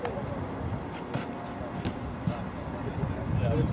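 A few sharp thuds of footballs being kicked, the loudest a little over a second in and another about halfway, over background voices.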